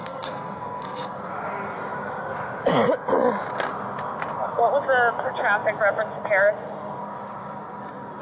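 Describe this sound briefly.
Clicks and knocks of equipment handled against a body-worn camera.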